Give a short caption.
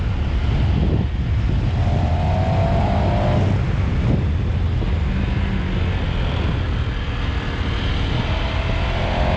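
KTM 1290 Super Adventure's V-twin engine running under load on a mountain climb, its note rising in pitch several times as it pulls and revs, over a steady low rumble.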